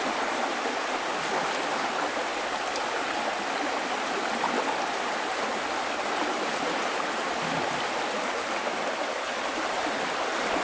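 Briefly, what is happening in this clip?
Shallow stream rushing steadily over rocks and gravel.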